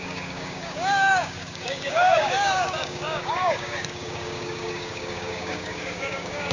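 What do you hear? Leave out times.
Distant shouts and calls of players across a soccer field, short and unintelligible, over a steady low hum.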